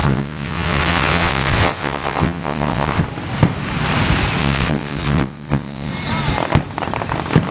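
Aerial firework shells bursting in quick, irregular succession, about one or two loud bangs a second, with a crackling hiss between them.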